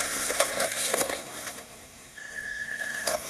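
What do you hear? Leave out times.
Traxxas Rustler XL-5 RC truck driving off-road: its brushed electric motor whining as it runs.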